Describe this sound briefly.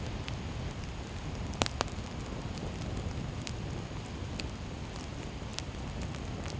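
Wood campfire burning, with scattered sharp crackles and pops over a steady low background noise.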